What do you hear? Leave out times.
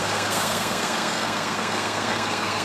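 Fendt 930 Vario tractor's diesel engine running steadily as the tractor moves slowly, a constant low hum with an even mechanical noise over it.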